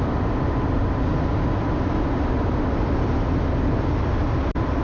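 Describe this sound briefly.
Steady engine and road noise from a Jeep Renegade driving along a road, with a faint steady whine above the rumble.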